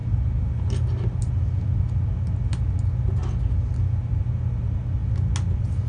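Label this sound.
Lego bricks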